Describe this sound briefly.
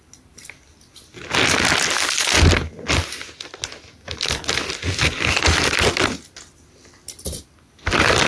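Plastic parcel packaging being cut with scissors and torn open, crinkling and rustling in bursts with short pauses between them.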